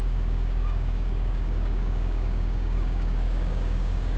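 Off-road vehicle engines running steadily at low revs, with a low rumble throughout: a side-by-side UTV close by and a lifted 4x4 crawling over a sand dune. A short rattle of clicks comes right at the end.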